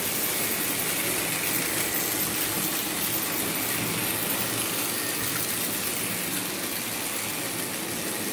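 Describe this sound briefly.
Märklin H0 model trains running on the layout: a steady mechanical hum and rattle of the small locomotive motors and the wheels rolling on the track.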